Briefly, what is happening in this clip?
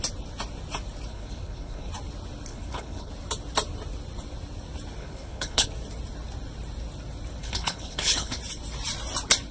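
Light, scattered plastic clicks and taps as a laptop keyboard is pressed down into its seat.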